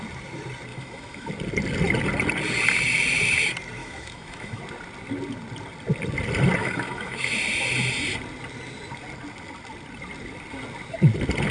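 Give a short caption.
Scuba diver breathing through a regulator underwater.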